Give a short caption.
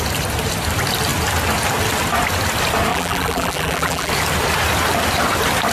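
Steady soft rainfall with dripping and trickling water.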